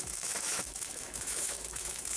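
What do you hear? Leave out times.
Stick-welding arc crackling and sizzling steadily as a sparkler's wire, used as the electrode on an ARC 200 inverter welder, burns against steel rods.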